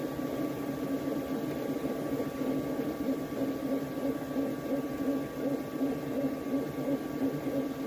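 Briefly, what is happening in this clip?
Flashforge Adventurer 5M Pro 3D printer running a print: steady fan whir under the hum of the stepper motors, which wavers as the print head moves.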